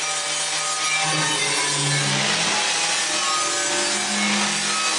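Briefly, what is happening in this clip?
Angle grinder with a flap disc deburring the cut edges of a 3/8-inch steel smoker door: a loud, steady grinding that runs without a break.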